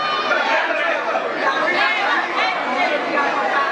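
Crowd chatter: many people talking over one another at once, no single voice standing out.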